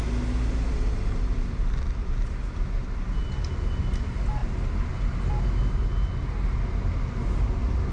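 A car driving through city streets: a steady low rumble of engine and road noise. Two faint, brief high-pitched tones come in the middle.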